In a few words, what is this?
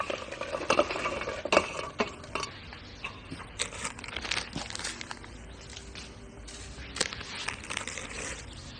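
food preparation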